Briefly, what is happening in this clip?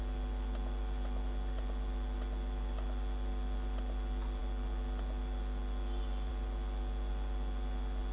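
Steady electrical mains hum picked up by the recording, with a faint higher steady whine over it, and a scattering of faint clicks.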